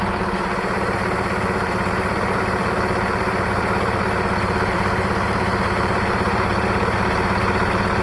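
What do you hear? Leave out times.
Diesel train engine idling steadily.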